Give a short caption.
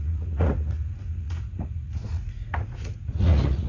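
Yellow 3D-printed plastic hive frame being handled and shifted on a wooden workbench: scattered light plastic clicks and knocks.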